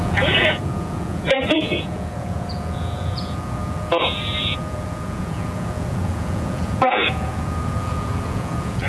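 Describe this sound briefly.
Ghost-box 'portal' speaker playing spirit-box software output: a steady noisy hum with faint held tones, broken by short chopped voice-like fragments and three sudden cut-outs. The investigators take the fragments for spirit voices singing.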